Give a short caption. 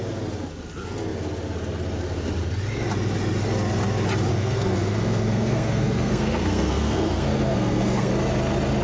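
UTV engine running under load while driving through snow, its pitch rising and falling with the throttle.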